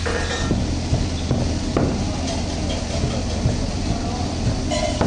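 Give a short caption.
Kitchen noise while shredded parotta is gathered by hand: a steady hiss over a low hum.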